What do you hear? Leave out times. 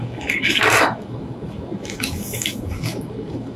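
Clear plastic zip bag crinkling and crackling in irregular short bursts as it is opened and the bowstring and small parts are pulled out.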